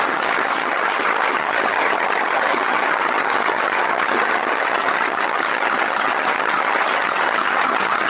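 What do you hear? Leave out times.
Large audience applauding, a dense and steady clapping that does not let up.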